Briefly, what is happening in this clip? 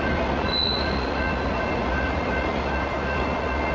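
CN freight train of mixed cars and autoracks rolling by with a steady rumble that eases slightly, under a high pulsing ring that repeats throughout.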